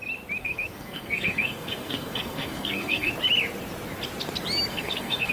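Songbirds singing, a steady stream of short, quick chirps and trills with a faint background hiss; near the end one bird runs a fast trill of evenly repeated notes.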